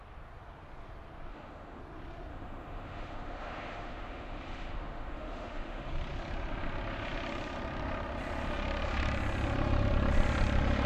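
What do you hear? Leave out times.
Aircraft flying over.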